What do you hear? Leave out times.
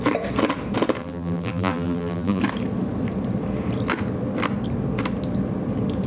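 A person drinking water from a glass: swallows and small mouth and glass clicks come now and then, with a couple of louder gulps, over a steady room hum.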